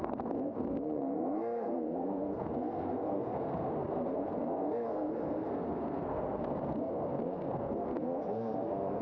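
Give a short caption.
Dirt bike engine revving up and down continuously as it is ridden hard off-road.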